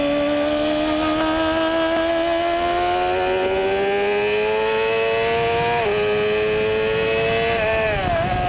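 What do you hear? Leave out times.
Sport motorcycle engine heard from onboard at track speed, its pitch climbing steadily under acceleration.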